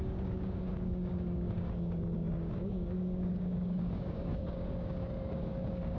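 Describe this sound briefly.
Motorcycle engine running at highway speed under a constant rush of wind over the microphone.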